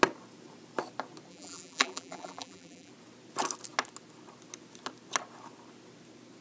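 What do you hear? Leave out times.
Size 11 knitting needles clicking against each other and knocking against a desk as stitches are knitted, in irregular taps with soft scraping between them.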